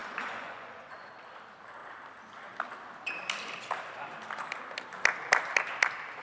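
Table tennis rally: the celluloid-type ball clicks sharply off bats and table about twice a second, around a dozen hits starting about two seconds in, the loudest near the end of the rally.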